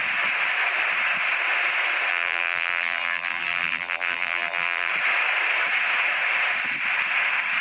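Boeing 737-800's CFM56 turbofan engines running as the airliner taxis, a steady rushing jet noise with a faint high whine.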